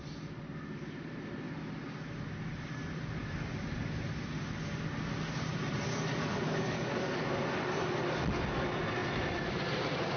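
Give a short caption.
Container freight train hauled by G class diesel-electric locomotives.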